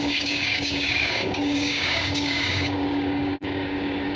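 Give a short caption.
Wood lathe running with a steady motor hum while a hand-held turning tool cuts and scrapes the spinning wooden blank in repeated strokes.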